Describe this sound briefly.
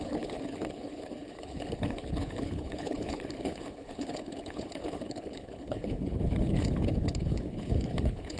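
Mountain bike riding over loose volcanic gravel and lava rock: tyres crunching and the bike rattling.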